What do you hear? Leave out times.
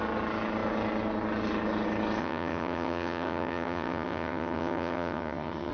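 Small helicopter flying overhead, its engine and rotor running with a steady drone and a rotor beat, over the hiss of pyrotechnic fountains burning on the airframe.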